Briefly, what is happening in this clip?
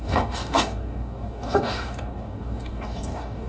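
A knife cutting beef into cubes, the blade knocking on a plastic cutting board in short sharp taps at uneven intervals, over a steady low hum.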